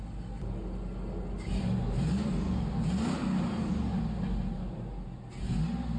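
Chevrolet pickup's swapped-in 5.3 V8, on its stock muffler and exhaust, idling and then revved in a few short blips, the engine note rising and falling with each; the revs come a couple of seconds in and again near the end. The sound is the plain stock V8 note.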